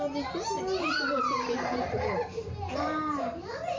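A toddler's voice vocalizing without clear words: a run of high calls and babble that slide up and down in pitch.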